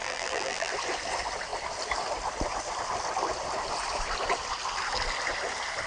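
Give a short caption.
Water running steadily along a concrete irrigation channel.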